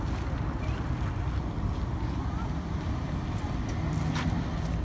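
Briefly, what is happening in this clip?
Wind buffeting a phone microphone outdoors: a steady, rumbling hiss with no clear event in it.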